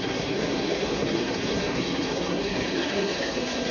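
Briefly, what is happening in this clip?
Freight cars of a mixed freight train rolling past at close range, their steel wheels running on the rails in a steady, loud run.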